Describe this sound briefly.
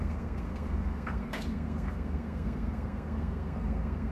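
Scania DC09 five-cylinder diesel of a Scania K250UB midibus running steadily under way, heard from inside the passenger cabin together with road noise.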